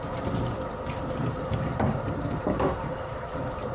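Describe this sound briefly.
Tap water running steadily into a sink as wooden spatulas are rinsed under it, with occasional sharp knocks as the wooden utensils are handled, about eight over the stretch.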